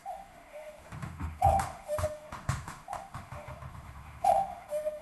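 A tick-tock pattern of short hollow knocks, a higher one followed by a lower one, repeating about every second and a half, with a cluster of low thumps and clicks about one and a half seconds in.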